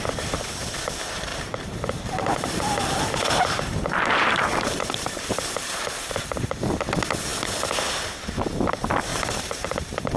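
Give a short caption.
Skis sliding over groomed snow on a downhill run: a constant crackling scrape, with several louder scraping surges as the skis carve through turns.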